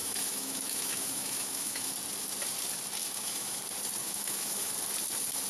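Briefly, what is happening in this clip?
Ribeye steak sizzling on a grill over oak embers: a steady sizzle with frequent small crackles and pops.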